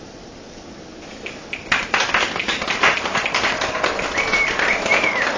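A steady hiss that slowly swells, giving way about one and a half seconds in to a dense, irregular clatter of sharp taps and clicks that grows louder, with two short rising-and-falling whistle-like chirps near the end.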